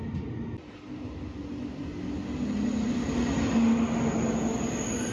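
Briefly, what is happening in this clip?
A train running through a station with a continuous heavy rumble and two sharp clicks.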